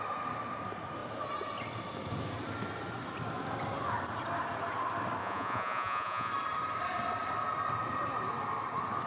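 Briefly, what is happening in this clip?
A celluloid table tennis ball clicking back and forth in rallies, struck by rubber-faced paddles and bouncing on the table, over continuous voices and background noise in a large hall.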